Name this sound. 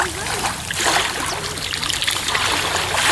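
lapping waves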